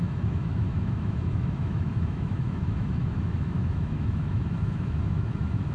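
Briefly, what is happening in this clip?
Steady cabin noise inside a Boeing 787-8 Dreamliner climbing out after takeoff: a deep, even rumble of engine and airflow with a faint steady whine above it.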